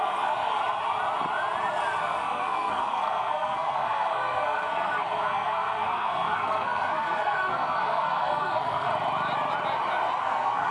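Many police motorcycle sirens and horns sounding together in one continuous, deafening din. A slow wail rises and falls about every five seconds over rapid yelping sirens and a thick mass of horns honking.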